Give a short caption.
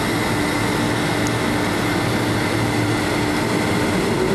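Boeing 757 jet engines and airflow heard from inside the passenger cabin while the plane moves on the ground: a steady rush with a constant hum and a higher whine.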